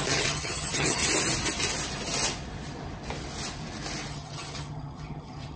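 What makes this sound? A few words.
cling film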